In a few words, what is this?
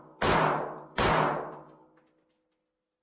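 pistol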